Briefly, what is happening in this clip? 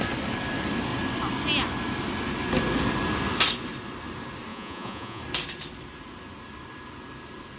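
Automatic garbage-bag-roll shrink-wrapping machine running with a steady mechanical hum and a thin steady high tone.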